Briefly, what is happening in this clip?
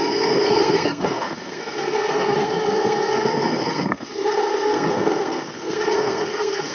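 Wood lathe running while a hand-held turning tool cuts into a spinning vase blank glued up from wooden panels: a continuous rasping scrape broken by short gaps as the tool lifts off.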